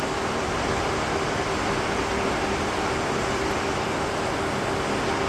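Steady hum and hiss of a large hall's room noise, with a faint steady tone underneath.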